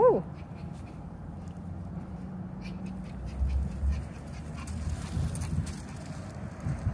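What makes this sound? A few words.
dog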